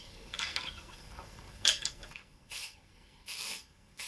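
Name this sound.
spray can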